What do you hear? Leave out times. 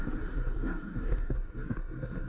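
Dirt bike engine revving up and down without a break as the bike is ridden hard over a rough trail, heard from on the bike itself.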